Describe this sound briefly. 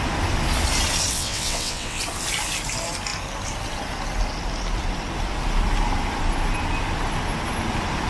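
City traffic on a rain-wet road: a steady low rumble of vehicles with watery tyre hiss.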